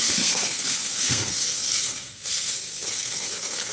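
Plastic shopping bag rustling and crinkling as items are rummaged out of it, a loud hissy crackle that comes and goes with the hand movements.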